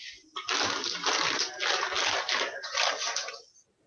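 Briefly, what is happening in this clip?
Crackly crinkling and rustling in several bursts, like a plastic packet of fly-tying material being handled, as a pinch of red seal's fur is fetched.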